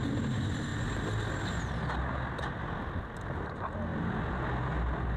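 Steady low rumble of a motor vehicle engine in the background, with a few faint scratches and clicks of a thin blade prying at the glued flap of a cardboard box. A faint high whine drops away about one and a half seconds in.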